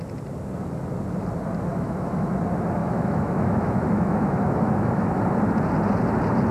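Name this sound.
car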